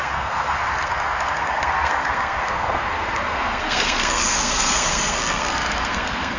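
A hooked small carp thrashing and splashing at the water's surface about four seconds in, lasting a couple of seconds, over a steady low background rumble.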